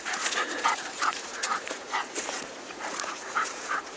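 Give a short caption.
A cocker spaniel panting, mixed with irregular rustling and crunching of steps through dry leaf litter.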